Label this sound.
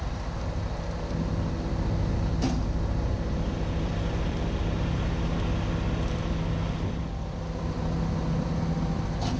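tow truck engine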